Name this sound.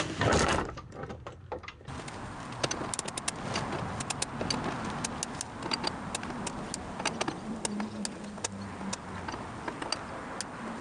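test rig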